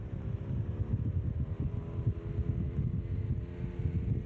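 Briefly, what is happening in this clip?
Motorcycle engines running, with wind buffeting the microphone in a dense low rumble.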